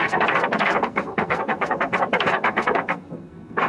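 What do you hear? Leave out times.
A clear plastic face shield being rubbed hard with a wipe.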